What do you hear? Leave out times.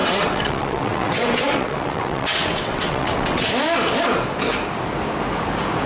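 Pneumatic impact wrench firing in a long series of short bursts with air hiss, spinning the nuts off the crankcase of an air-cooled VW 1600 engine being torn down.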